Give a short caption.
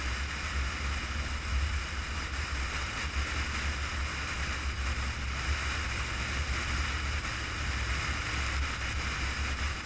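Wind buffeting a hood-mounted action camera at highway speed, a steady low rumble, with road and tyre noise underneath.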